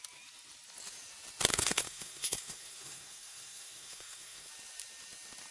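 Camping gear and fabric rustling and crinkling as it is handled and packed away: a loud burst of rustling about one and a half seconds in, a shorter one a moment later, then a few faint knocks.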